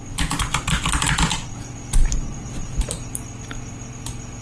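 Typing on a computer keyboard: a quick run of keystrokes in the first second and a half, then a few single clicks further apart.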